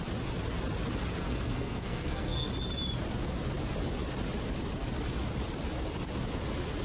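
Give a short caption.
Heavy wind rushing over the microphone of a motorcycle at freeway speed, a steady roar, with the low drone of the BMW R nineT's boxer-twin engine underneath.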